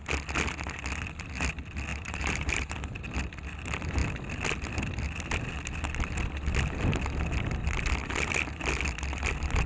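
Bicycle riding over rough, cracked asphalt, heard through a camera mounted on the bike: a steady low rumble with frequent rattles, clicks and knocks from the bike and its mount jolting on the pavement.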